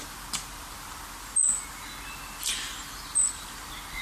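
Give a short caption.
Birds chirping.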